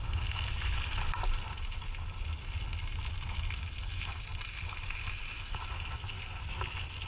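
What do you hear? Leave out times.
Dog scooter rolling along a trail, its tyres giving a steady low rumble with a faint hiss, broken by three sharp knocks.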